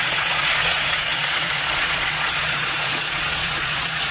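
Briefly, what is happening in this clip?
Fish, said to be tuna, frying in hot oil in a pan: a steady sizzle and crackle of bubbling oil, with a low steady hum underneath.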